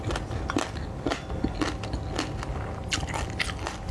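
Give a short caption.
Chewing a crunchy mouthful of sesame seeds, buckwheat and frozen passion fruit: dense, rapid crunching and crackling, over and over.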